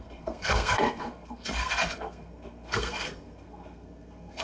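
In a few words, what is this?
spoon scraping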